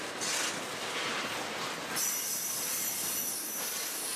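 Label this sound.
freight train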